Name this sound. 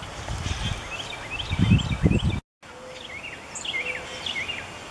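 bird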